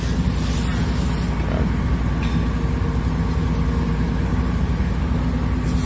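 Steady low rumble of a large engine idling.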